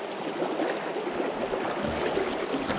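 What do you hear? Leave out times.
Steady rush of a fast, shallow river flowing past the wader.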